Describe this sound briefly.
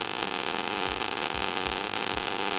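MIG welding arc on steel square tube, running ER70S-6 wire of .035 in at about 300 in/min and 20 V on an Everlast Lightning MTS-275: a steady hiss and crackle.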